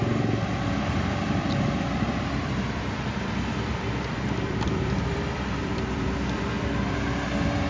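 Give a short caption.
An engine running steadily, its pitch wavering only slightly.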